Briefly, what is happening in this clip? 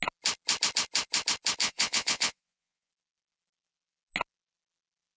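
A computer mouse click.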